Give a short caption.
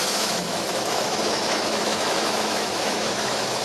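A MAN TGA truck's diesel engine and tyre and road noise, heard from inside the cab while driving. The engine note steps up and down in pitch a few times.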